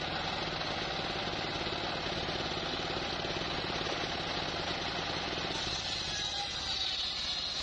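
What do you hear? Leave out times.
Homemade circular sawmill ripping a teak log: the stationary engine runs steadily under the continuous noise of the large circular blade cutting through the wood. The cutting noise changes a few times as the log is fed through the blade.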